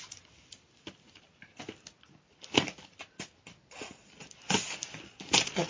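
Packing tape on a cardboard box being cut and torn open by hand, with scattered clicks, scrapes and rustles. The loudest bursts come about two and a half seconds in and again near the end.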